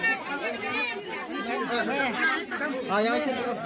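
Several people talking at once close by: overlapping conversation and chatter, with no single voice standing out.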